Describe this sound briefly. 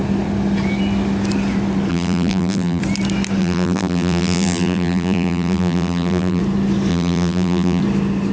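A steady mechanical hum with one strong low held tone, like a motor or fan running.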